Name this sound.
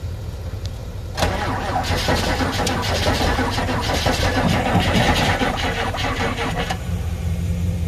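truck engine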